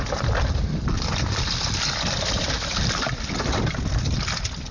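Gill-net catch of shells, starfish, crabs and muddy debris spilling out of the net and clattering onto a small fishing boat's wet deck as the net is hauled aboard by hand.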